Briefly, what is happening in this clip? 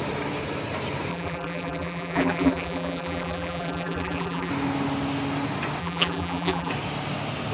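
Kobelco SK380 XD LC excavator's diesel engine running steadily during a track travel check.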